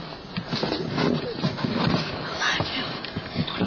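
Irregular soft knocks and rustles, as of a webcam being handled and moved about.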